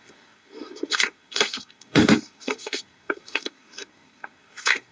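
Handheld plastic decorative corner punch cutting the corners of a paper envelope flap: small clicks and rustles as the paper is set in the punch, then two sharp crunching clunks as the handles are squeezed and the punch cuts, about two seconds in and near the end.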